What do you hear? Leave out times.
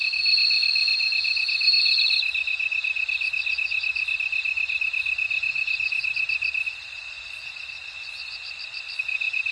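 Several crickets singing together, among them bell crickets with high ringing trills. A steady high trill overlaps higher pulsed trills that start and stop in turns.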